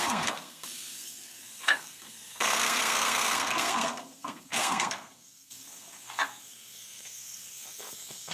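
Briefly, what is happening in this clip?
Impact wrench run in several bursts on suspension bolts.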